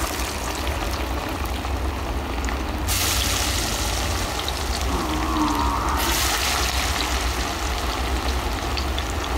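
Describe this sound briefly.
Besan-battered fish deep-frying in hot ghee in a karahi.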